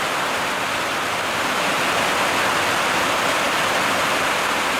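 Heavy rain pouring down hard, a steady, dense hiss of rain beating on grass and muddy, puddled ground.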